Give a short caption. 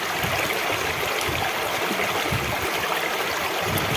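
Shallow stream flowing over and between rocks: a steady rush of running water.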